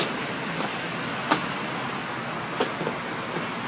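Steady background hum with a few faint taps, footsteps on the perforated metal steps of a playground slide as a toddler climbs.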